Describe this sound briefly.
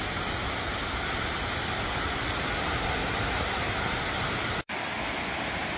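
Steady rush of water pouring over a low dam spillway into the pool below.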